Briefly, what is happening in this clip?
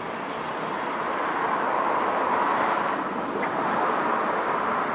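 A passing vehicle.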